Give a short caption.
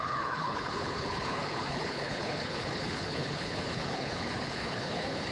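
Indoor water park din.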